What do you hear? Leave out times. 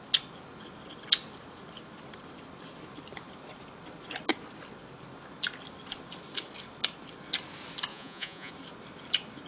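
Close-up sounds of a person eating pan-fried foods.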